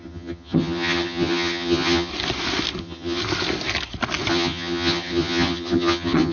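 A spoon stirring wet chatpate (puffed rice with chilli and onion) in a metal bowl, a steady rustling and squelching, with several sharp clicks of the spoon against the bowl near the end.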